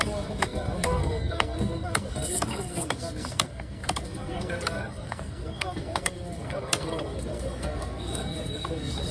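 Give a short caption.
Heavy fish-cutting knife chopping wahoo into pieces on a wooden log block.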